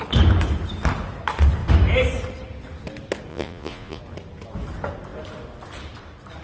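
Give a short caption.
Table tennis ball clicking back and forth between paddles and table in quick rallies, in a large sports hall, with voices in between points.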